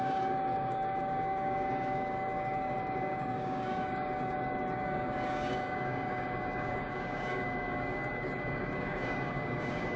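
Crop-dusting helicopter heard from on board in flight: steady engine and rotor noise with a constant high whine over it.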